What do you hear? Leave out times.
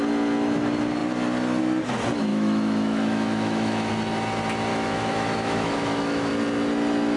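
Alfa Romeo racing car engine under hard acceleration.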